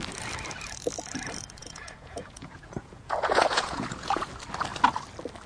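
Irregular splashing, sloshing and knocking on a fishing kayak as a hooked fish is brought in. There is a short burst at the start and a louder stretch of splashing and handling about three seconds in.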